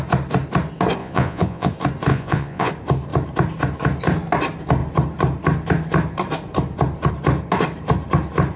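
Kitchen knife rapidly chopping garlic on a cutting board to mince it fine, a steady run of about five even blade strikes a second.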